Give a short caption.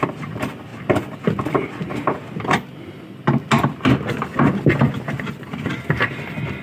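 Irregular clicks and knocks of a screwdriver and hands working at the plastic belt-tensioner base on a washing machine's gearbox frame as its screws are tightened.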